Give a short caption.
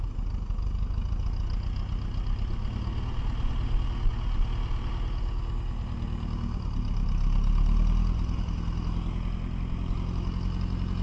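Ferguson TE20 tractor's four-cylinder Standard wet-liner engine running steadily.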